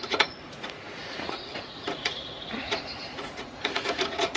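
Quick metallic clicks and ticks of a hand tool working the rear Allen bolts of a motorcycle grab-rail bracket. They come in two runs, one right at the start and a longer one near the end, which holds the loudest click.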